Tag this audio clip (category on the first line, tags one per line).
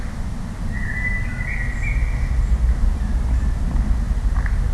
Soundscapes > Nature
phenological-recording
raspberry-pi
alice-holt-forest
nature
meadow
soundscape
field-recording
natural-soundscape